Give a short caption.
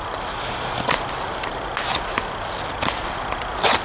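Knife whittling a wooden spoon blank: short, sharp cutting strokes at irregular intervals, about nine of them, each a quick crisp scrape.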